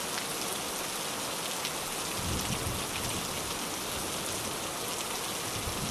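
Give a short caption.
Steady rain falling, from a rain-and-thunder ambience track.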